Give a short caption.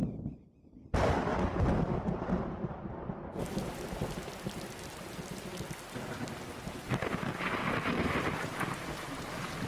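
A thunderstorm.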